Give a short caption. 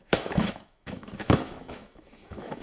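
A cardboard shipping box being handled and opened by hand: about six separate knocks, scrapes and rustles of cardboard, with short quiet gaps between them.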